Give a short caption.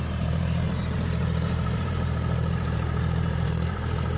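John Deere 5050D tractor's three-cylinder diesel engine running steadily under load as it drives a rotavator through the soil.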